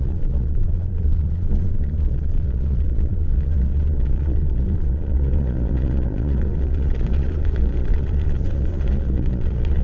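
Land Rover Freelander 2's 2.2-litre TD4 diesel engine and tyres giving a steady low rumble, heard from inside the cabin while driving slowly.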